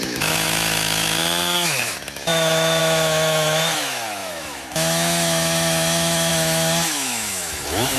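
Chainsaw running at high speed while cutting through small tree trunks, its pitch sliding down three times as the throttle is let off and climbing back as it is opened again, with abrupt jumps where short clips are spliced together.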